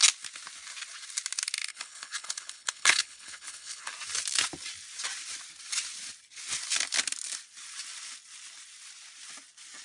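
Plastic bubble wrap crinkling and crackling as a doll is unwrapped from it by hand, in irregular bursts of rustle with sharp crackles, the loudest about half a second and three seconds in.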